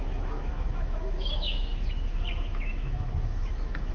world listening day, birds, truck, frogs, church, humans, plane